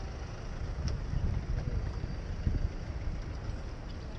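Riding a bicycle on a wet city road: a steady hiss of tyres on the wet surface and traffic, under an uneven wind rumble on the bike-mounted camera's microphone that swells for a couple of seconds. A sharp click comes about a second in.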